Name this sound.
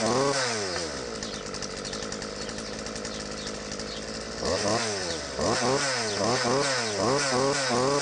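chainsaw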